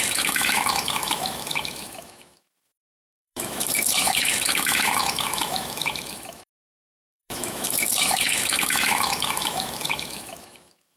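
Milky mixture poured from a ceramic jug into glass cups, splashing and trickling. There are three separate pours, each starting suddenly and tailing off over about three seconds, with complete silence between them.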